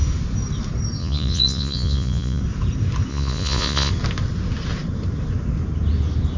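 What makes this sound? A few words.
bird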